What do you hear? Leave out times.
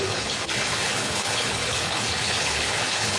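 Ground beef and onion sizzling steadily in their rendered fat in a frying pan.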